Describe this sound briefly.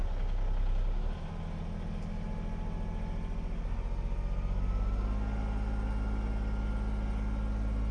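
Kubota BX23S tractor's three-cylinder diesel engine started.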